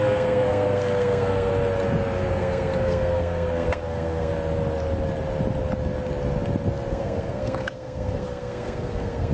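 American Signal T-128 two-tone rotating outdoor warning siren winding down at the end of its alert test, its two close tones slowly and steadily falling in pitch.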